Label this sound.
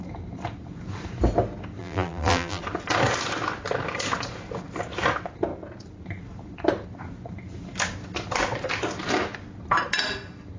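utensils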